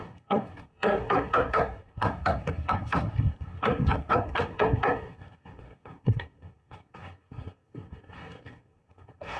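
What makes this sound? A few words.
hammer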